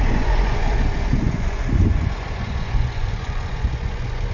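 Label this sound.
truck engine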